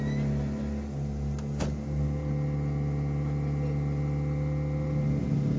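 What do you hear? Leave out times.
Citroën DS3 WRC rally car's 1.6-litre turbocharged four-cylinder engine idling steadily.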